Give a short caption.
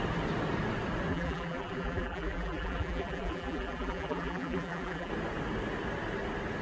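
New York City subway train rumbling steadily somewhere out of sight in the tunnel, over the din of an underground platform.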